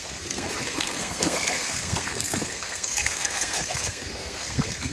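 Shallow water sloshing with small irregular splashes as a dog is led off an air mattress into the water and people and dogs wade around it.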